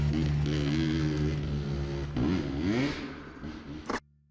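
Two-stroke dirt bike engine revving up and down, its pitch rising and falling with the throttle. It fades over the last second or so and cuts off abruptly just before the end.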